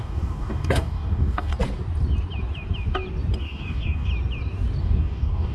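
Outdoor ambience with a low steady rumble, two sharp clicks about a half and one and a half seconds in, and a bird singing a run of quick repeated high notes about one and a half to four and a half seconds in.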